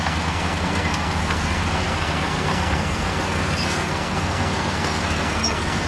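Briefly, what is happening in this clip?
Diesel dump truck engine running steadily while the hydraulic hoist tips the loaded bed and the dirt slides out.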